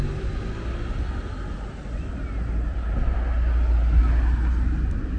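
Road traffic passing close by: car engine and tyre rumble, swelling about three to four seconds in as a car drives past.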